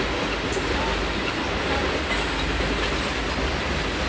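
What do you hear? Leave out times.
Freight cars rolling past close by: a steady rumble of steel wheels with clickety-clack over the rail joints.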